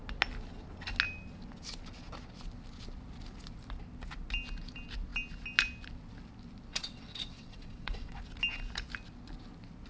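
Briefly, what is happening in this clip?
Scattered light clicks and small metallic clinks, a few with a brief high ringing, as new vanes are slid into the freshly oiled slots of an Ingersoll-Rand 2850MAX air impact's rotor and the parts are handled in the steel cylinder.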